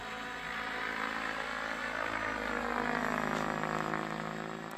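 Electric RC helicopter (HD Helicopters HD 750, run on a 12S lipo) flying: a steady rotor and motor whine whose pitch dips and rises again about halfway through as it manoeuvres, then fades away near the end.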